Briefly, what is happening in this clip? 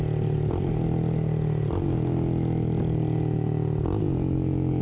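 A 2022 Honda CB300R's single-cylinder engine through a Two Bros Hurricane slip-on exhaust, heard onboard while riding. Its pitch rises and falls as the bike accelerates and slows.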